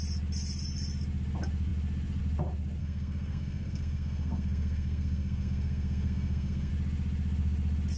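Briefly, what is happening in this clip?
Steady low engine drone throughout.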